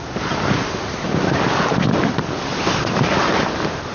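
Rustling and crinkling of a sleeping mat and nylon tent fabric as a person shifts and lies down flat inside a small one-man tent, with a few sharp crackles in the middle.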